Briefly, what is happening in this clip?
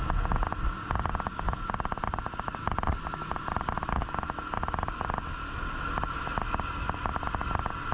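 Riding a motorcycle: wind rushing and buffeting on the microphone in gusts, over a steady low rumble of engine and road noise.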